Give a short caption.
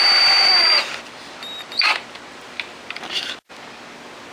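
Cordless drill driving a screw into a wooden frame.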